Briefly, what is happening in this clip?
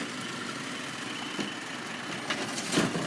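Automated side-loading garbage truck running while its hydraulic arm dumps a trash cart and sets it back down.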